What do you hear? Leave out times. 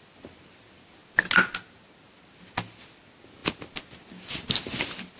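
Small plastic spray tubes and a spray bottle being handled and set down on a plastic tablecloth.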